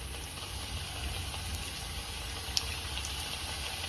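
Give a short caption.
Onion fritters (ulli vada) sizzling in hot coconut oil as they are lowered one at a time into a frying pan.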